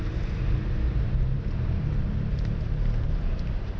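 City street traffic: a motor vehicle passing close by, heard as a steady low rumble with a hiss of tyres and engine over it.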